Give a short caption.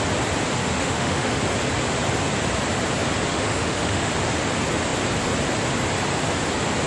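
Steady rushing of stream water.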